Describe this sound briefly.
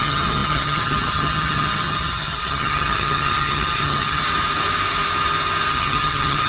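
Metalworking machine running steadily with a high whine.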